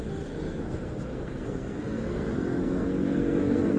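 Yamaha XMAX 300 scooter's single-cylinder engine running under way, over a steady hiss of rushing air. The engine note rises over the last two seconds as the scooter speeds up.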